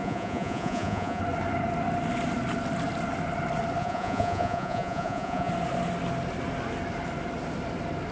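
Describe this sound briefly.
Outboard or sterndrive engine of a driverless runaway motorboat circling at speed, running as a steady, high engine whine over water and wind noise.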